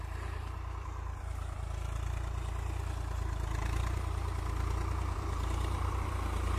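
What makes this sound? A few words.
tractor engine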